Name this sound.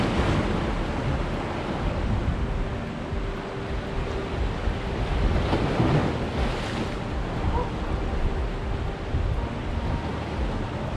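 sea waves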